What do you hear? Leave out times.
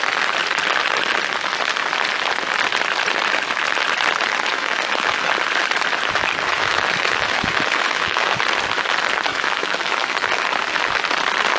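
Steady rain falling on the open water of flooded rice paddies: a dense, even hiss of countless drops striking the water.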